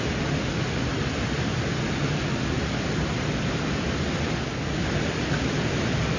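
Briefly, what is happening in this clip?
Steady rush of flowing river water.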